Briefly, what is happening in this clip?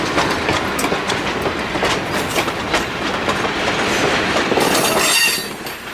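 A diesel-hauled passenger train, led by an Alco RS11 locomotive, rolls past at close range with steady wheel-on-rail noise and several brief high-pitched wheel squeals.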